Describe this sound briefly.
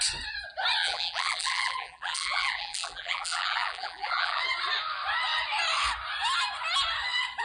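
High-pitched screaming and wailing voices of young siblings in a comedy skit, shrill and continuous, without clear words.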